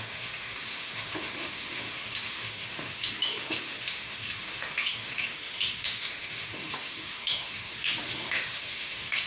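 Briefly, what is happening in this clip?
Garlic chickpea-flour fritters frying in shallow oil in a cavity pan: a steady sizzle with scattered sharp clicks and pops as a metal spoon turns them in their cups.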